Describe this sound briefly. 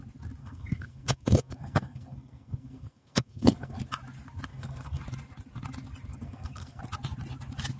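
Spring-loaded desoldering pump snapping as its plunger is released to suck molten solder from circuit-board joints, a series of sharp clicks over a steady low hum.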